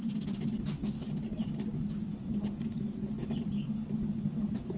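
Black marker pen drawing on paper, its tip rubbing across the sheet in a run of short strokes.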